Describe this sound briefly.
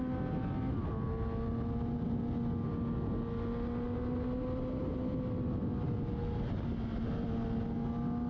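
Kawasaki ZX-10R inline-four engine through an Akrapovic full exhaust, heard from onboard while riding. The engine note falls and climbs several times as the throttle is closed and opened through corners, with a few sudden pitch drops.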